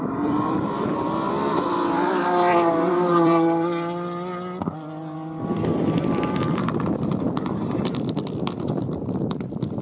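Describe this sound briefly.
Rally cars at full throttle on a tarmac stage.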